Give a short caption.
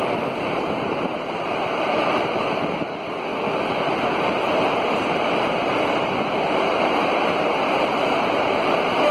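Passenger coaches of an express train rolling past close by as it pulls in to stop.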